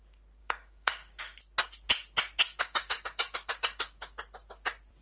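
A maple offcut being rubbed back and forth on the freshly glued face of an oak block, making a run of quick, sharp smacking clicks that speed up to about five a second and then stop.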